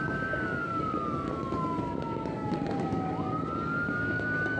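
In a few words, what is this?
siren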